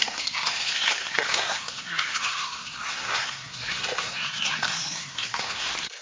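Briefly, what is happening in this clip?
Shallow creek water trickling and splashing over stones. The sound changes abruptly a few times, as from one stretch of water to another.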